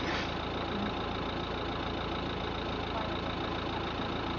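Steady hum of an engine idling, unchanging throughout.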